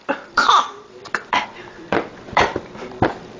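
Short cough-like bursts of voice: two longer ones with a falling pitch at the start and about half a second in, then four short, sharp ones about half a second apart.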